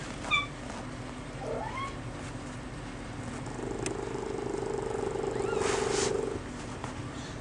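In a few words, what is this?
kitten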